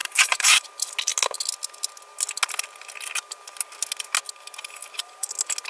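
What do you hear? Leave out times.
Hands unplugging cables and shifting a stereo amplifier's metal chassis about on a workbench: irregular clicks, knocks and light rattles.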